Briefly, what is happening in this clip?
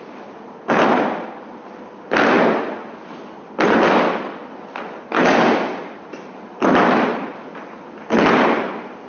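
A group of performers stamping in unison on a wooden stage floor.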